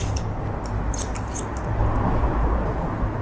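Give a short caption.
An emergency-vehicle siren wailing, its pitch sliding slowly up and down.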